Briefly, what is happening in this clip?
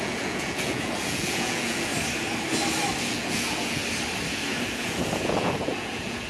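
N700A-series Shinkansen bullet train arriving at a platform, its cars rolling past with steady running noise and repeated clacks of wheels over rail joints and points as it slows to a stop.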